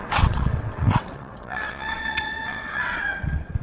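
A rooster crowing in the distance: one drawn-out call of about a second and a half in the middle. It follows two dull thumps near the start.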